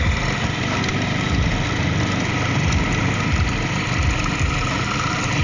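Electric food processor running steadily with a high motor whine, churning ingredients in its bowl.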